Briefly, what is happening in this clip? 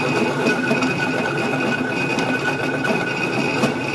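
Drill press running a boring head with a carbide-tipped boring bar, cutting a metal hinge bore with a steady whine and a little chatter, from flex in the drill press table and quill.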